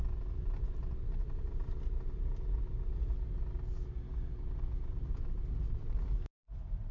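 Car driving on a dirt road, heard from inside: a steady low rumble of engine and tyres with a faint even hum. The sound drops out completely for a moment about six seconds in.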